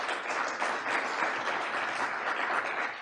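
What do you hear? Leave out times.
Audience applauding in a hall.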